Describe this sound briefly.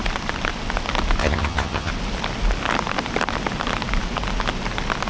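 Steady rain falling, with many sharp drop taps close by.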